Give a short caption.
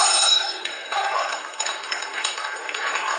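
Spectators shouting and cheering at a boxing bout.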